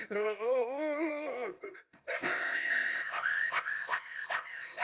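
Loud human laughter: a drawn-out, warbling laugh, then after a short break about two seconds in, a denser burst of laughing with short rising yelps.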